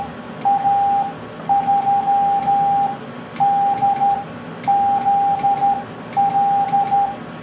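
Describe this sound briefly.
Hand-keyed Morse code (CW) on a ham radio station: a steady beep switched on and off in dots and dashes, with faint key clicks.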